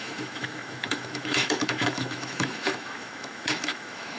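Light scattered clicks and taps of a Corsair MP510 M.2 SSD being slid into its M.2 socket and handled by fingers, with two sharper clicks, one about one and a half seconds in and another about two seconds later.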